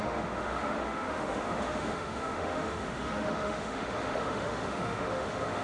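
Steady running noise of a Brightline passenger train at speed, heard inside a coach's vestibule: an even rumble of wheels on rail with a faint steady whine above it.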